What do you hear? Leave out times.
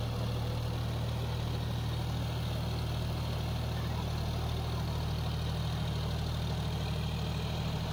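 John Deere 5050D tractor's three-cylinder diesel engine running steadily at constant speed while it drives a rotavator through wet mud.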